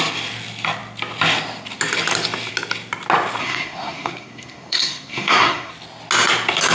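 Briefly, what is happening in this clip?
Red plastic spoon stirring puffed rice in a glass bowl: irregular scrapes and clicks of the spoon against the bowl, with the rustle of the dry rice being turned over.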